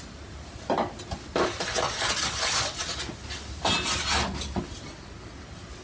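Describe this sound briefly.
Eggs and an egg carton being handled on a kitchen counter: soft scattered clicks and taps as the carton is opened and eggs are set down.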